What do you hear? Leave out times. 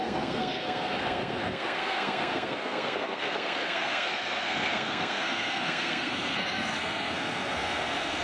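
Boeing 747-8 freighter landing.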